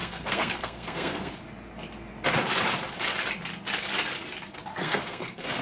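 Crinkling of a plastic carrier bag and frozen food packages being handled in a freezer drawer, irregular rustles and small clicks with a short lull about one and a half seconds in.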